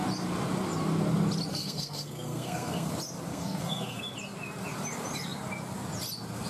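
Many caged songbirds chirping and twittering in short, quick high calls throughout, over a steady low hum of motorbike traffic.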